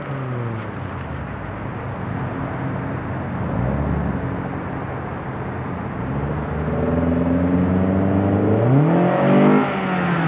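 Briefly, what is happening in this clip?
2011 Scion tC with a Descendant aftermarket exhaust driving by.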